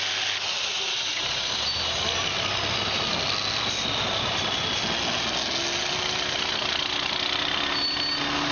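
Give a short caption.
Diesel engine of a three-axle off-road trial truck working through a rough course.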